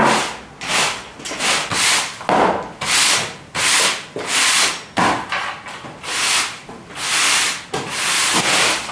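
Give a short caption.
Push broom sweeping a tung-oil-sealed concrete floor.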